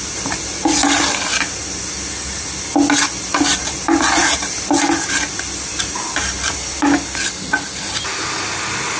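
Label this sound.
spatula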